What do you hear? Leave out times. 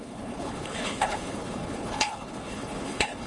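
Light clinks and taps of a spoon against containers while a half-teaspoon of calcium hydroxide powder is measured and added.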